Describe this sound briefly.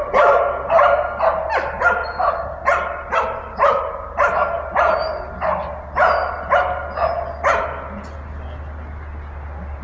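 Hunting dogs, including a Bedlington terrier, baying a wild boar.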